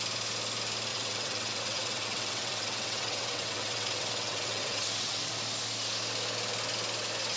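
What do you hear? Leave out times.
Diesel engine of a Plasser 09-32 CSM tamping machine running steadily: a constant low hum with broad mechanical noise over it.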